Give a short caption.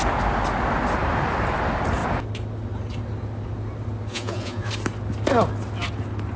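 Tennis balls struck by racquets: a few sharp pops scattered through the rally.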